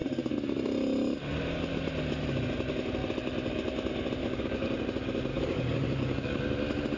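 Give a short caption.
Yamaha YZ85 two-stroke dirt bike engine being ridden, its revs rising and falling with the throttle.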